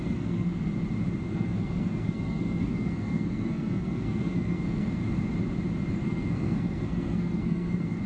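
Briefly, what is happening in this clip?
Boeing 777-300ER's GE90-115B turbofan engines at idle while the airliner taxis, heard from inside the cabin: a steady low rumble with a thin, steady high whine.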